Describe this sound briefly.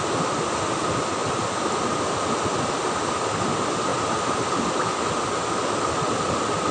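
Steady rushing of a fast river flowing over boulders.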